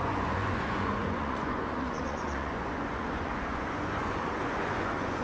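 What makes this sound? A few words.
car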